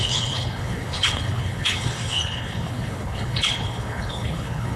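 Four short, sharp chack calls of a common grackle, spread a second or two apart, over faint distant birdsong.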